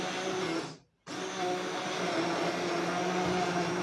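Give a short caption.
Electric immersion hand blender running in a glass bowl, blending flour, sugar, milk and eggs into cake batter.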